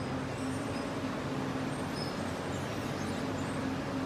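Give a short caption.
Diesel engines of heavy earthmoving machines (a tracked dozer, an excavator and a wheel loader) running steadily under load with a constant low drone.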